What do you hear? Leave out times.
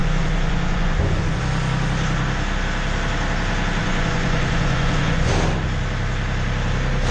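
Compact loader tractor's engine running steadily as the tractor drives slowly into a steel shipping container.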